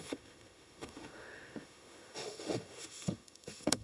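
Spring clamps being handled and fitted onto a wooden target board: scattered light clicks, knocks and rustles, with a sharp click near the end.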